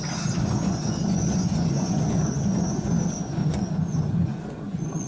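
Low, uneven shuffling and handling noise of people moving and getting to their feet in a lecture room, with a faint high whine running through the first half.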